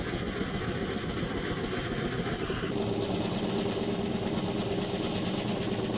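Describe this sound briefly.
Kaman K-MAX helicopter with intermeshing twin rotors, running with a fast, even thudding of the rotor blades over engine noise.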